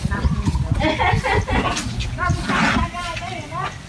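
Voices talking at a distance, indistinct, with irregular low rumbling from wind on the microphone.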